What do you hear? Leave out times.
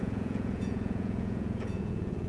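An engine running steadily.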